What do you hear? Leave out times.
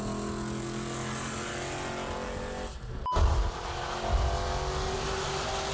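Chevrolet Caprice PPV's LS V8 running at a steady highway cruise, heard from a car driving alongside with wind rush.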